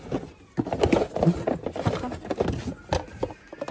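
Handling noise from a plastic vegetable slicer and its cardboard box as the slicer is lifted out: irregular knocks, clatters and rubbing of hard plastic against cardboard, starting about half a second in.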